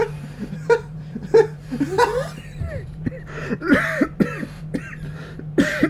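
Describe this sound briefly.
A man laughing in repeated short bursts, over a steady low hum.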